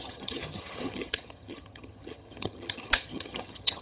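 Close-up biting and chewing of a crispy oven-toasted sausage-and-egg biscuit sandwich: irregular sharp crunches spread over several seconds.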